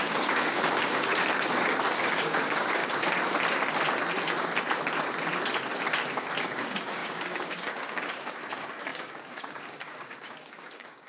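Audience applauding with many hands clapping, fading out gradually over the last few seconds.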